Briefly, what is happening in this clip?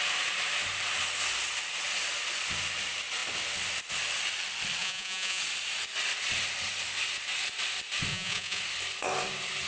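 Onion, tomato and spice masala sizzling hard in hot oil in a metal kadai.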